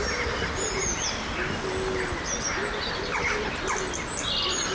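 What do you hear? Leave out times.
Birds chirping and singing in short scattered calls.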